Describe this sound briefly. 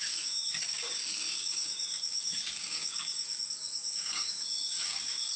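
Steady high-pitched insect chorus.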